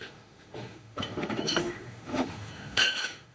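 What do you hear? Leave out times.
Cut steel truck-rim discs clanging against heavy steel plate.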